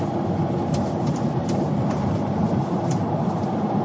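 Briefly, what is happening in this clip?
Steady engine and tyre noise of a car driving along a country road, heard from inside the cabin, with a few faint ticks and rattles.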